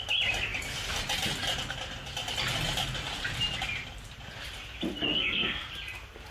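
Soft rustling and a few light clicks as a vervet monkey climbs on the chain-link cage mesh, with brief bird chirps at the start and about five seconds in.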